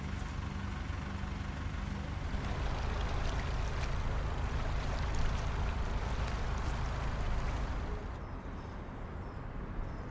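Narrowboat's diesel engine running slowly at low speed, a steady low hum, with a louder rushing noise from about two and a half to seven and a half seconds in.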